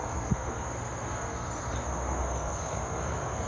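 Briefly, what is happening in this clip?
A steady high-pitched insect drone over a constant hiss.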